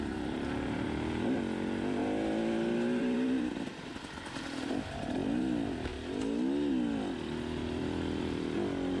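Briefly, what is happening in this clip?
Enduro motorcycle engine under way off-road, its revs rising and falling again and again with the throttle.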